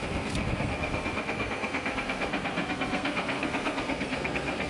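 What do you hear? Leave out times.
Diesel construction machinery running steadily, a hum with a few held higher tones.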